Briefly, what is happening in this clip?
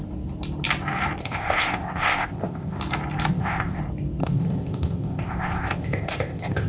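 Cat eating dry kibble from the plastic bowl of a SureFeed pet feeder: irregular crunching and sharp clicks, busier in two spells, over a steady low hum.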